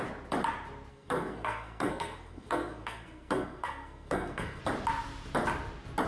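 Table tennis rally: a celluloid ball clicking sharply off paddles and bouncing on a STIGA table, about three hits a second, with a short lull about half a second in.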